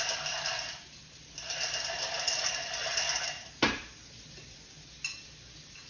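A small glass jar handled over a bowl of food: two spells of rushing, hissing noise from its contents, then one sharp clunk just after three and a half seconds in and a lighter tap a second and a half later.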